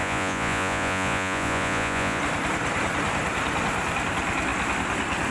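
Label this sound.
rice mill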